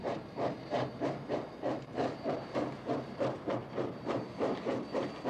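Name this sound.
steam locomotive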